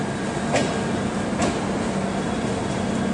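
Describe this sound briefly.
LHB coaches of the Howrah Rajdhani Express rolling slowly past a station platform. A steady rumble of the wheels with a steady hum underneath, broken by three pairs of sharp clacks.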